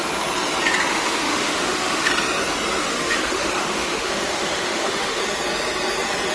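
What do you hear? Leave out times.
Handheld propane torch burning with a steady hiss.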